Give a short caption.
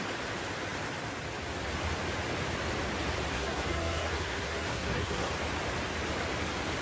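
Steady rush of fast-flowing river water from the Raven Fork.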